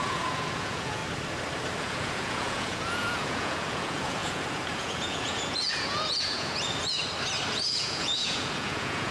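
Baby long-tailed macaque crying: a run of about six short, shrill squeals packed into the last few seconds, over a steady background hiss.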